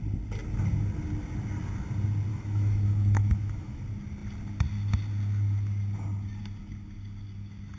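Chairlift machinery running with a steady low hum as the chair rides into the top terminal, with a few sharp clacks around the middle. The hum fades over the last couple of seconds.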